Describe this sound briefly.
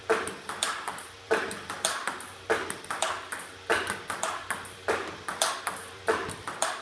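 Table tennis balls clicking in a steady, quick rhythm: fed by a ball robot, bouncing on the table and struck with brushed forehand topspin strokes, over and over. A faint low hum runs underneath.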